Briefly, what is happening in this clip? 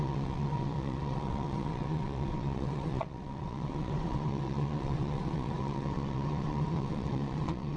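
Steady rush of airflow around the closed cockpit of a Schleicher K8 glider in flight.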